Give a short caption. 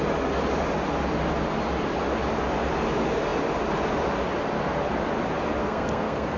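Steady low rumbling noise with a faint hum, unchanging throughout.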